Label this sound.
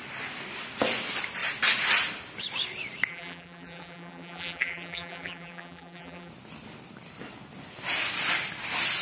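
plastic bag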